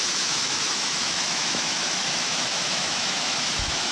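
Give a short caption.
Moss Glen Falls, an 85-foot cascading waterfall, rushing in a steady hiss.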